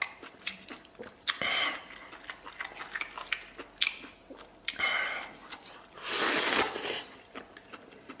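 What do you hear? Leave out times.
Close-up eating sounds: several loud slurps as strips of shredded beef tripe and omasum are sucked up from spicy broth, with crisp crunching chews in between.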